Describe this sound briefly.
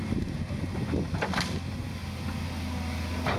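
Volvo 210 tracked excavator's diesel engine running steadily as it works a brush pile.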